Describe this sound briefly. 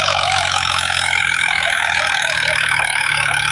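Farmtrac 60 tractor's diesel engine running steadily under heavy load as it pulls two disc harrows through the soil, its exhaust smoking black.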